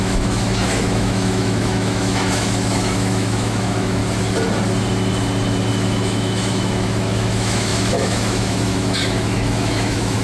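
Steady low mechanical hum of kitchen ventilation fans, with a few light knocks and clinks from work at the griddle scattered through it.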